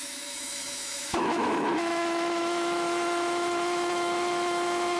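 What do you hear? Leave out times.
Propane-fuelled valveless pulsejet (Lady Anne Boleyn Rev.07) being started: a loud hiss of starting air.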